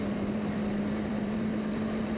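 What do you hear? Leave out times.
Motorcycle engine running at a steady cruise, heard from an onboard camera under heavy wind and road rush.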